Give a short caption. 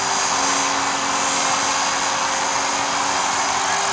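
Align T-Rex 450 electric RC helicopter's motor and rotor whining steadily in flight, with a hiss of rotor wash.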